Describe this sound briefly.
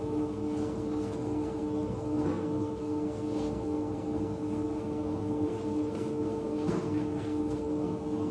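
Steady hum of running bakery machinery, a constant drone with a few fixed tones, never changing. A few faint knocks sound over it now and then.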